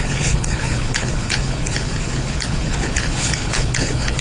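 Pen writing on lined notebook paper: an irregular run of short scratches and ticks, a few a second, as letters are written.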